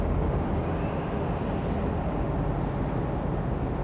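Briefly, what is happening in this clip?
Knife slicing and trimming hard fat off a raw brisket on a wooden cutting board: soft, faint cutting strokes over a steady low room noise.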